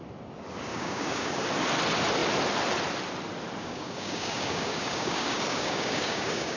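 Ocean surf breaking and washing up the shallows of a sandy beach, quiet at first and then swelling to a loud wash about one and a half seconds in before settling to a steady rush.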